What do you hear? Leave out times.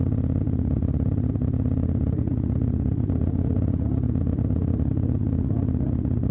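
Drag-racing motorcycle engine idling steadily, loud and close from the rider's seat, with no revving.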